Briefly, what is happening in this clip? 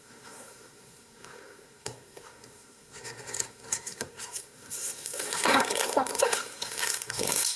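Plastic shrink-wrap on a phone box being cut and peeled off.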